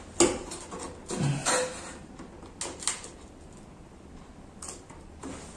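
A few faint, scattered taps and light handling noises as a hollow styrofoam model building is turned and set against the cutting mat.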